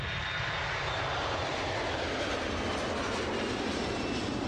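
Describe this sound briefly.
Boeing 737-500's twin CFM56-3 turbofan engines at takeoff power during the takeoff roll: a steady loud rumble with a high engine whine.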